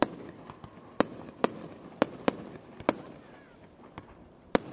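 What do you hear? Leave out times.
Aerial fireworks bursting.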